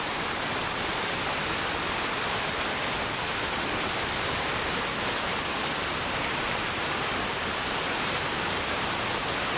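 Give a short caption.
Steady, loud rushing of fast-flowing creek water, an even hiss with no rhythm that covers the engine of the SUV crawling over the rocks.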